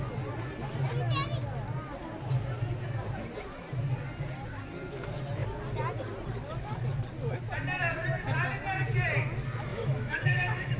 India, Karnataka, Saundatti, march, Kannada, fanfare, Kannada is one of the twenty-two official languages of India and is the sole administrative language of the State of Karnataka. It is also one of the four classical languages of India.
Karnataka, India, 23 February, ~17:00